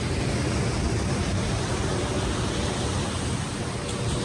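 Steady rushing noise of surf at a sandy beach, even in level, with a heavy low rumble.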